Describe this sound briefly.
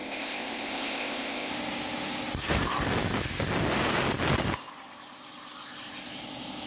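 CNC plasma cutter cutting steel sheet.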